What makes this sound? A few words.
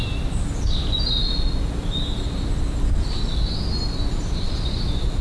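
songbird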